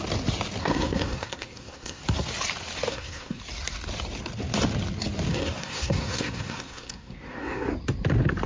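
Pear-tree leaves and twigs rustling as pears are picked by hand, with scattered sharp snaps and clicks. The loudest snap comes near the end.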